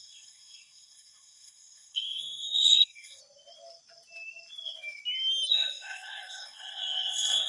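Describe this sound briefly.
Male oriental magpie-robin singing.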